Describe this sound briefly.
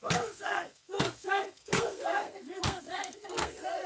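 Group of men threshing dried maize cobs by beating them with wooden sticks.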